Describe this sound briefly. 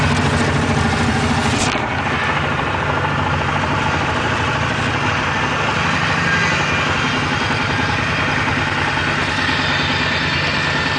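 Ferris zero-turn mower's 33 hp Caterpillar diesel running steadily under load, its 72-inch three-blade deck cutting tall, tough, dry grass.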